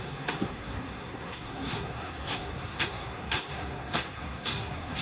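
A wooden spatula stirring and scraping dry whole spices in a metal pan, with a steady dry rustle and light knocks of wood against metal every half second or so. The spices are being dry-roasted.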